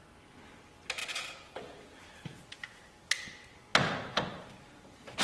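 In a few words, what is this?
cordless drill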